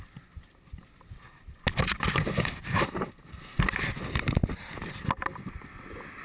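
Handheld or loosely mounted GoPro knocking and rattling as a mountain bike rolls along a paved road, with a cluster of sharp knocks in the middle and wind hissing over the microphone around them.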